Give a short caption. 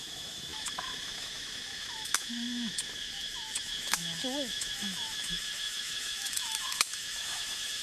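Steady chorus of forest insects buzzing in several high tones.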